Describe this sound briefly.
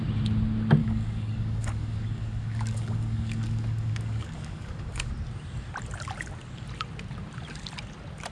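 Canoe being paddled on a river: water dripping and splashing off the paddle, with many small sharp ticks and knocks.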